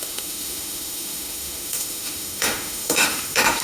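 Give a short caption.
Whole spices (bay leaves, cinnamon, cloves) sizzling faintly in hot oil in a pressure cooker.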